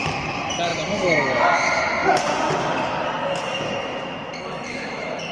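Badminton rally: rackets striking the shuttlecock with sharp hits about two and three seconds in, among high squeaks of players' shoes on the court mat.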